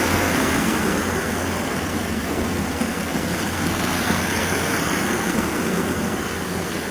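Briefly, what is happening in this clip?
NJ Transit commuter train's coaches rolling along the track past the platform: a steady rumble with a constant low hum, slowly fading as the train moves away.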